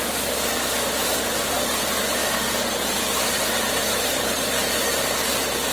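Borewell drilling rig's engine running steadily under a strong gush of water blowing out of the borehole and splashing on the ground: the new borewell has struck water.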